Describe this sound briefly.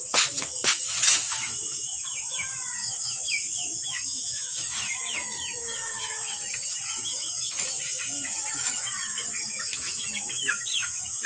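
Birds chirping over a steady high-pitched hiss.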